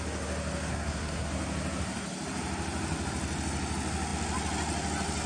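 Passenger coaches of a Bangladesh Railway intercity train rolling past at low speed: a steady rumble of wheels on rail over a constant low engine hum, dipping briefly a little under two and a half seconds in.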